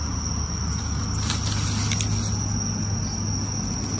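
Night insects trilling steadily at one high pitch, with brief rustling and crackling of leaf litter and twigs about one and a half seconds in.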